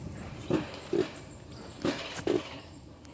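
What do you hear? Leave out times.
Alpine coaster sled running along its metal track.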